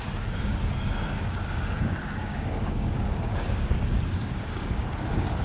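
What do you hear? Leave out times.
Boat motor running steadily with a low rumble, with water washing past the hull.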